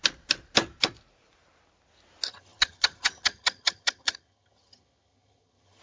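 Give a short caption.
Hammer tapping a steel pin punch to drive a pin out of a chainsaw brake part set on a steel block.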